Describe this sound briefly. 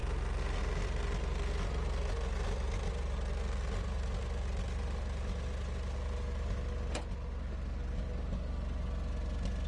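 International Harvester utility tractor's engine running steadily while the tractor is driven about.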